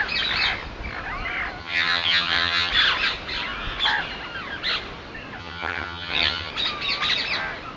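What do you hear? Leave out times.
Birds chirping and calling: many short chirps in quick clusters, with brief lulls between bouts.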